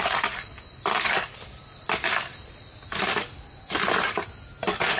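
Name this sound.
chopping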